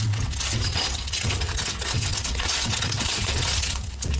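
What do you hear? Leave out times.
Thin plastic bag crinkling and rustling in irregular bursts as hands open it and slide a plastic miniature sprue out.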